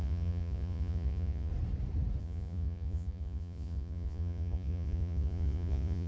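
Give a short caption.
A car driving along, its engine and road noise making a steady low rumble.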